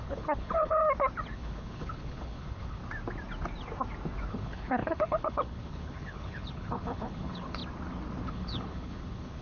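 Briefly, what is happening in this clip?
Chickens clucking.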